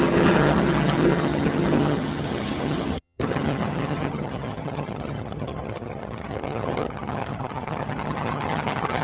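Typhoon wind and heavy rain in a street, loud and gusting with a low rumble. After an abrupt cut about three and a half seconds in, a steadier roar of storm wind and surf from waves breaking against a breakwater.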